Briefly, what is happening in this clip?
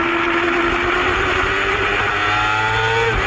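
Superbike engine running hard at racing revs, heard from a camera mounted on the bike over a rush of wind noise. The engine pitch sinks and climbs slowly through the corners.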